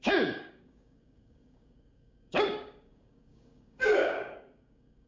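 A karateka's voice: three short, sharp shouted exhalations, one with each technique of a Kyokushin kata. Each starts suddenly, falls in pitch and dies away within about half a second, and they come roughly one and a half to two seconds apart.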